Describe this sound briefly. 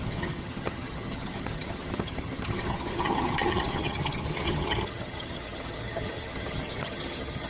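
Water running from a tap and splashing as a cat's oily fur is washed.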